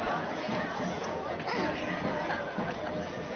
Tolpuddle Festival 2010 / PVA / World listening day